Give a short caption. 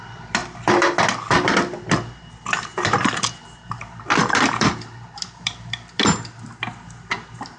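Metal hand tools clinking and clattering against each other and the steel toolbox drawer as they are handled and shifted.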